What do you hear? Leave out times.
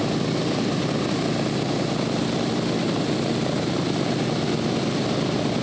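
Boeing B-17 Flying Fortress's four Wright R-1820 Cyclone nine-cylinder radial engines running steadily on the ground, propellers turning, with an even engine and propeller drone that does not change in level.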